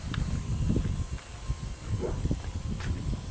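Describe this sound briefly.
Wind and handling noise rumbling on a handheld camera's microphone outdoors, with a few faint clicks.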